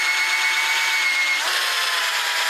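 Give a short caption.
Electric drill run in short trigger bursts.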